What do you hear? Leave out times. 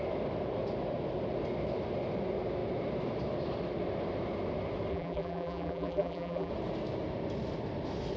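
C751C metro train running underground, heard from inside the car.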